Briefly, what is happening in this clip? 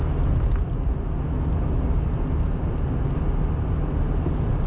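Steady road noise of a car driving on the highway, picked up by a dashcam inside the cabin: a constant low rumble of tyres and engine, with a few faint ticks now and then.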